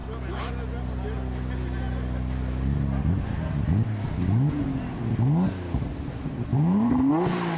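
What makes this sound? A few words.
car exhaust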